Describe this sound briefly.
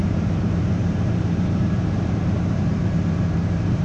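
Steady drone of ship's engine-room machinery running, a low hum with several steady tones, heard from inside the main engine's crankcase.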